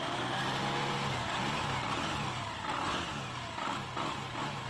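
Honda Beat eSP scooter's single-cylinder engine and open CVT drive running on the centre stand, with the rear wheel spinning freely. The throttle is blipped, so the engine revs up and back down several times. This is a test run after the worn roller housing and rollers were replaced, to check that the rough knocking from the CVT is gone.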